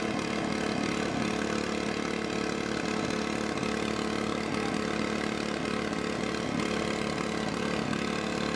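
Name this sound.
lawn mower engine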